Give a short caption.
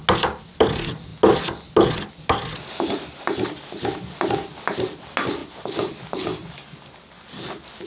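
Steel drawknife blade being sharpened by hand.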